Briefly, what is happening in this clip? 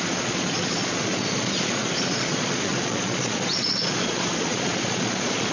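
Rainforest ambience: a steady high insect drone under scattered short bird chirps.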